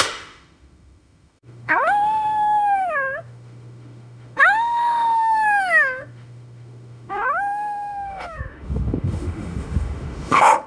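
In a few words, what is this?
dog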